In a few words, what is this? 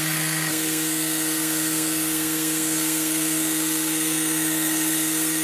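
sawmill engine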